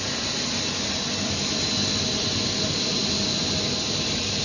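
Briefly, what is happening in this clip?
PE/HDPE pipe extrusion line running: a steady, loud machine noise from the extruder and its barrel heater fans, with high, even whining tones over a low hum.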